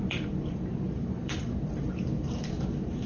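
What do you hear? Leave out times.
Close-miked chewing of crispy breaded fried food, with a scattered run of short sharp crunches over a steady low background hum.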